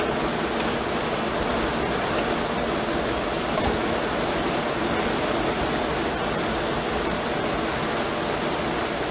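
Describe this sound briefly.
Steady rainfall: an even, unbroken hiss with a few faint drop ticks.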